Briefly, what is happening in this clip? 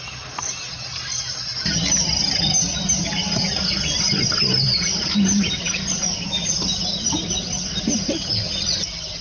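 Wild birds chirping in a dense, busy chorus with insects, over a low steady hum.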